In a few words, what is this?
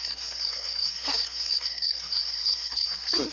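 cricket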